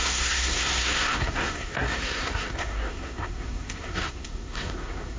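Thin plastic shopping bag crinkling as a hat is drawn out of it for about two seconds, then a single sharp tap, then faint rustling as the straw hat is handled.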